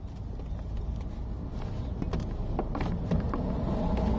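Sharp plastic clicks and taps from a screwdriver working keyed push clips out of a car's plastic wheel-arch liner, mixed with phone-handling noise. There is one click at the start, then a quick run of about five clicks between two and three and a half seconds in.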